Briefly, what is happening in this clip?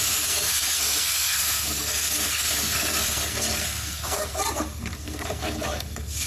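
Water added to hot fried onions and masala in a steel kadai sizzles loudly.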